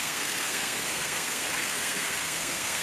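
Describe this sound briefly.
Waterfall heard close up: a loud, steady rush of falling water.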